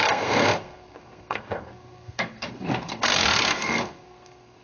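Socket ratchet turning out the 10 mm bolts of a windage tray: two short runs of rapid clicking, one at the start and one about three seconds in, with a few single clicks between.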